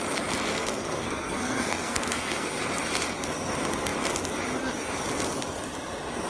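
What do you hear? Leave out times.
Handheld gas torch running steadily, its flame searing the skin of sliced cured mackerel (shime saba) on a wooden board.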